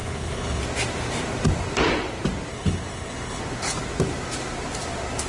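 Melamine-faced particleboard cabinet panels knocking against each other and the table as they are fitted together by hand: a string of hard knocks, the loudest about two seconds in. A steady low hum runs underneath.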